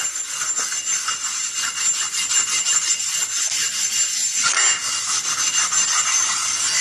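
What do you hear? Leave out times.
Steel ring gear being lapped back and forth on a Japanese whetstone wetted with alcohol, a steady scraping rasp that grinds its high spots flat.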